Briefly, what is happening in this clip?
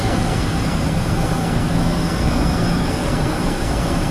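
Steady cabin drone of an ATR 72 turboprop on approach, heard in the cockpit: a low engine and propeller hum under rushing airflow.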